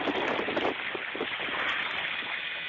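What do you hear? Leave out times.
Vehicle driving across rough grassland, a steady rushing of wind and rumble through an open window.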